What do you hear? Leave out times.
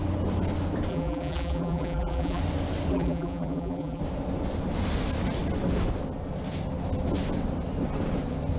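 Cabin sound of a Mercedes-Benz O 530 G articulated city bus under way: the rear-mounted engine running with a steady low drone under road noise and body rattles.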